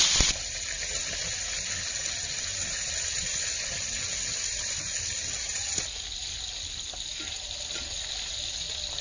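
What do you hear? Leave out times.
Snakehead fish pieces frying in hot oil in an iron wok, a steady sizzle.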